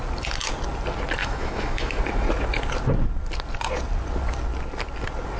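Close-up mouth sounds of a person eating soft cream-layered sponge cake: chewing with many small wet clicks and lip smacks, and a low thump about three seconds in.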